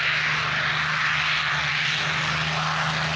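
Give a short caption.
Supermarine Spitfire's Rolls-Royce Merlin V12 engine and propeller running loud and steady.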